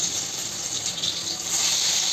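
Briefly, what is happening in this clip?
Hot oil sizzling with a steady hiss and faint crackles as batter-coated pumpkin flower pakoras deep-fry in a kadhai.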